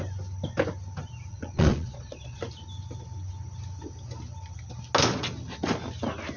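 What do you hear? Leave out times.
Outdoor ambience: birds chirping over a steady low hum.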